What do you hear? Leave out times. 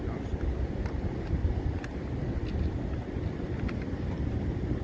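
Wind rumbling and buffeting on the microphone.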